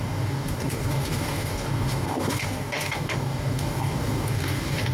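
A steady low hum, with a few light clicks and knocks of small objects being handled a couple of seconds in.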